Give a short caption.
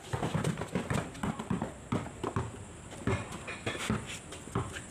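Basketball being dribbled on a concrete court.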